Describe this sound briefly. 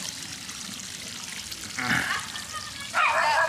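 A dog yapping.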